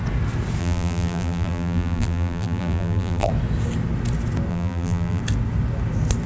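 Plastic bolt-hole caps being pressed by hand into the mounting holes of a ball rail linear guide: a few faint, scattered clicks over a steady low hum.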